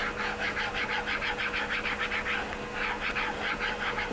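Stylus scribbling rapidly back and forth on a tablet screen while shading in an area, a quick run of scratchy strokes about five a second, with a short pause about two and a half seconds in. A faint steady hum runs underneath.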